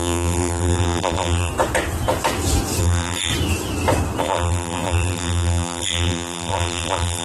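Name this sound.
woodpecker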